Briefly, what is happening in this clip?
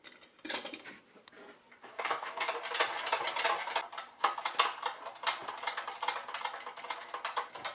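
Small parts of a pressed-steel Tonka toy crane clicking and rattling as they are handled and fitted together.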